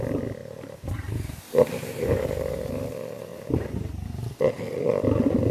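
Lions growling at a kill in long rumbling stretches, broken by short pauses and a few brief sharper outbursts.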